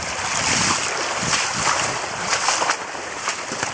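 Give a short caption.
Floodwater flowing, with rain and wind buffeting the microphone; the noise swells and eases irregularly.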